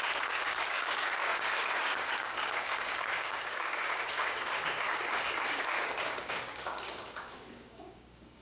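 Audience applauding, a dense clatter of many hands that dies away over the last couple of seconds.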